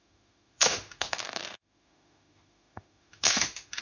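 A LEGO brick-shooting gun firing twice: a sharp snap about a second in, followed by a quick rattle of small plastic clicks, then a single click and a second snap near the end.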